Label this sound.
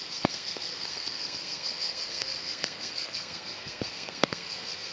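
insects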